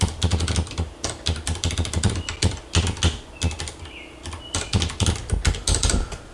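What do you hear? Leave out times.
Typing on a computer keyboard.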